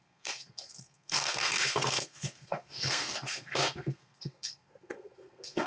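Small white cardboard card box being opened by hand. Cardboard scrapes and crinkles in several irregular bursts, with scattered clicks, as the box is worked open and the lid is pulled off.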